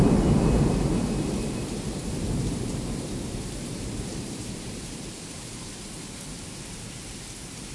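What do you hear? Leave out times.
Heavy rain falling steadily.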